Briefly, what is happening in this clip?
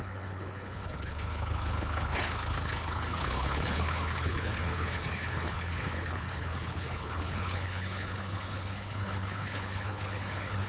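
Ford farm tractor engine running steadily.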